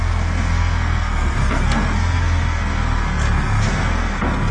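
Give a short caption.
The Oshkosh plow truck's Cummins 6BT inline-six diesel runs steadily as the truck drives slowly toward the camera. Scattered sharp cracks of wood and brush breaking under the truck are heard over the engine.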